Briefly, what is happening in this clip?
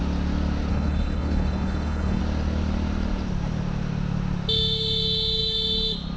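Motorcycle engine running steadily under way.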